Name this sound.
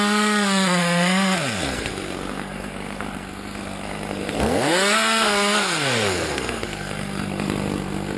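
chainsaw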